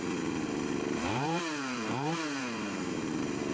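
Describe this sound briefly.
A 49cc two-stroke pocket bike engine, running free with no load, revved up and down over and over.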